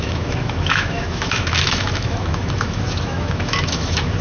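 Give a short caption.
Quaker parrot bathing in a water bowl, flapping its wet wings and splashing: irregular small splashes, flicks and drips of water.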